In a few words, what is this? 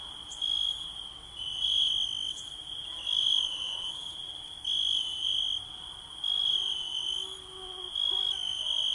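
cricket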